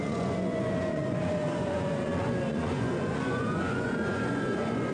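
Sirens of police escort motorcycles sounding over the rumble of many motorcycle engines, several siren tones sliding slowly down in pitch and one climbing about four seconds in.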